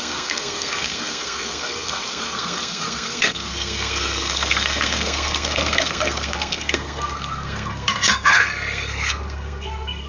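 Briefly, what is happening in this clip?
Ginger, garlic, onion, tomato and dried anchovies sautéing in oil in a pan: a steady sizzle, with stirring and a few sharp knocks of a utensil against the pan.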